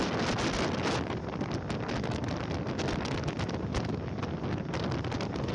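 Heavy wind buffeting the microphone, held out of a passenger train running at full speed, with the train's running noise underneath.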